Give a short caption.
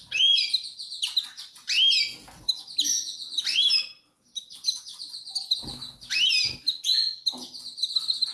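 Canaries calling.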